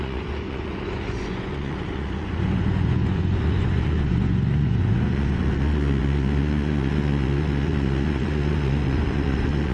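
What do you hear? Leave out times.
Heavy log truck's diesel engine running as the truck pulls slowly along a gravel road.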